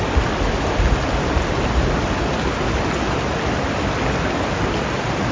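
Steady, even rush of water, like a rocky river flowing or rain falling. It cuts off abruptly a little past six seconds, leaving a quieter background with a few soft low knocks.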